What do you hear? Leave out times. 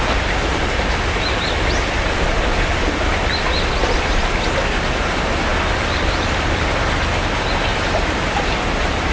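Steady outdoor ambience: wind rumbling on the microphone under an even hiss, with a few faint, short bird chirps.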